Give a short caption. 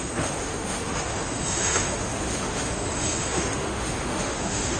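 Churning whitewater below waterfalls rushing steadily, with a few brief splashes, picked up close to the surface.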